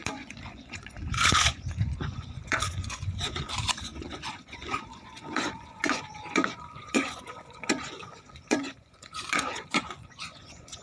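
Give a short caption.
Metal ladle stirring a thick mung bean stew in a metal pan, knocking and scraping against the pan in many short clinks.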